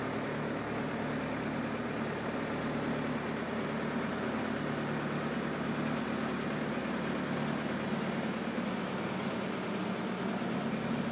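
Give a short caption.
Four-cylinder 80 hp Ford Lehman marine diesel running steadily at about 1200 rpm under load, pushing the moored boat against its dock lines, heard from inside the cabin.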